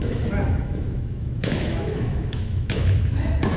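Badminton rackets striking a shuttlecock during a rally: four sharp hits over the second half, echoing in a large gymnasium hall.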